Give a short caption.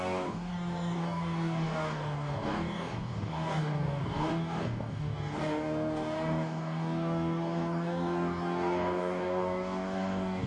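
Seat Leon Supercopa's turbocharged four-cylinder engine heard from inside the race car's cabin, pulling through the gears under hard acceleration.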